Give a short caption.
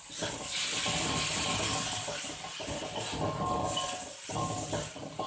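Curry and turmeric paste sizzling in hot oil in a wok, while a wooden spatula scrapes and knocks against the pan as the shallots and dried anchovies are stirred. Sharp scrapes and knocks come first.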